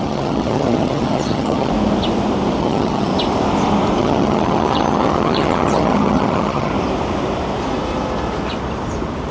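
Steady outdoor hum of city traffic, swelling a little and then easing, with a few faint short bird chirps.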